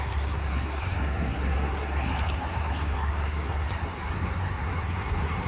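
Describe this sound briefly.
Shallow stream water trickling steadily over a low rumble.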